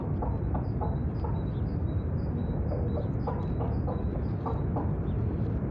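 Chickens clucking in short runs of calls, with a bird's quick, high chirps repeating over a steady low outdoor background.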